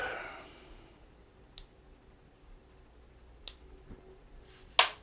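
Mostly quiet, with two faint clicks, then two sharp, louder clicks near the end.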